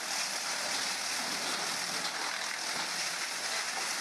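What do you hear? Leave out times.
Bandit wood chipper running at full speed: a loud, steady engine and cutter drone with no change in pitch, and little or no wood being fed through.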